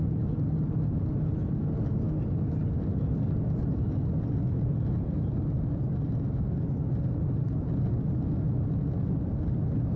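Steady low rumble inside a Japanese maglev train's passenger cabin at high speed, with a constant hum under it and no change in level.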